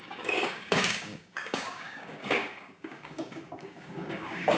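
Toys being handled: a string of irregular clacks and knocks, about half a dozen, with quieter rustling and shuffling between them.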